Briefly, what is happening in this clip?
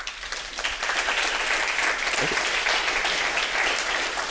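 Audience applauding.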